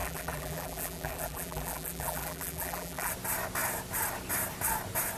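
Black felt-tip marker scribbling on paper in short, quick back-and-forth strokes, a few a second, as it colours in a small solid circle. Faint.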